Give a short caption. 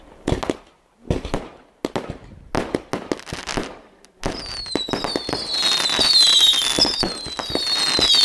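Category 2 consumer fireworks firing shot after shot in quick succession, a rapid series of sharp bangs.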